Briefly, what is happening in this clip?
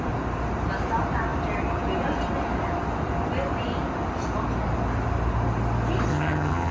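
Running noise of an Odakyu 8000-series electric train heard in its driver's cab: a steady low rumble of wheels on rail.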